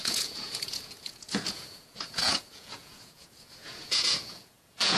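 Clear stiff plastic packaging crackling and rustling in the hands in a string of short bursts, the loudest near the end.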